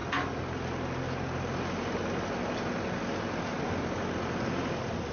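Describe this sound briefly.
JCB 3DX backhoe loader's diesel engine running steadily as the backhoe arm works, with a few sharp knocks scattered through.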